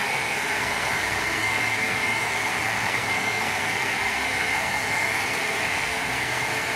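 Hand-held immersion blender running steadily in a tall container, its motor giving a continuous high whine.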